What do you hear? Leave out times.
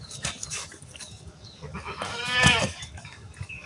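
Goats calling.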